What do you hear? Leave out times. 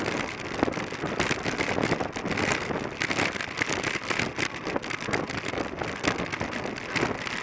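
Wind rushing over the microphone of a camera on a track bicycle racing at about 32 mph: a steady hiss that gusts up and down unevenly.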